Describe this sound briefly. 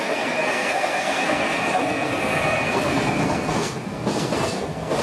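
A long JR Freight container train passes at speed, its wheels clacking over rail joints in a steady, regular rhythm.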